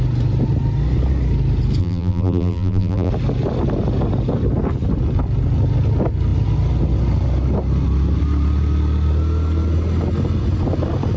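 Motorcycle engine running steadily as the bike rides along, with wind noise on the microphone; the engine note drops lower about two-thirds of the way through.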